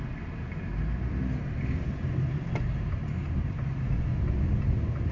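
A car's steady, low engine and road rumble, growing a little louder after about a second.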